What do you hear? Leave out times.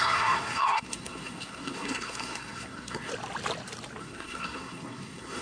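Animal calls.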